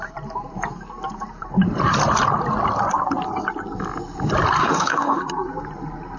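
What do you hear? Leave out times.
Scuba diver breathing through a regulator underwater.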